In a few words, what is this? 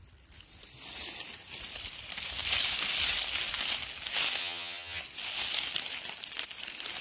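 leaves rustling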